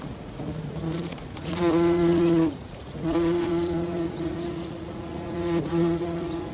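Flying insect buzzing near a flowering shrub: a faint, steady hum that starts about half a second in, breaks off briefly about two and a half seconds in, then resumes.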